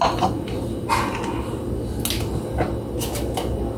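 A few faint, brief scrapes of a table knife spreading softened butter on crusty sourdough bread.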